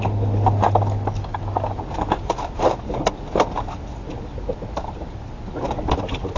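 Metal hand tools clinking and clattering as they are rummaged through in a workbench drawer: a string of sharp, irregular clicks and knocks.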